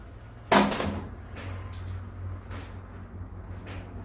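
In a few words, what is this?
cordless drill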